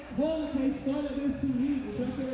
Av. Paulista - Bela Vista, São Paulo - SP, 01310-200, Brazil - 15M - Manifestação Pela Educação Pública - Livros Sim, Armas Não
Gravação da Manifestação 15M - Contra Cortes na Educação Pública Brasileira e contra a Reforma da Previdência. Gravação do orador dizendo Livros Sim Armas Não. Gravado com Zoom H4n - Mics internos - 120°
Reconding of 15M Public act against expense cut in education proposed by Jair Bolsonaro and against the Social Security Reform presented by Paulo Guedes. Recording of orator singing Yes Books, No Guns. Recorded on Zoom H4n - Internal Mics - 120º
15 May 2019